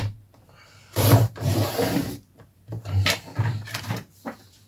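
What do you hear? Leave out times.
Cardstock being slid and cut on a paper trimmer: a few short rough scraping and rubbing sounds of card across the board and the blade slider.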